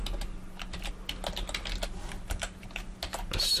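Typing on a computer keyboard: an irregular run of light key clicks, several a second.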